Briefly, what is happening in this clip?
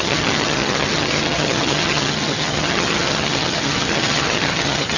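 Heavy wind rush over a microphone mounted on a Suzuki GSX-R1000 K7 superbike at speed. The bike's inline-four engine is faintly heard underneath, its pitch climbing slowly as it pulls.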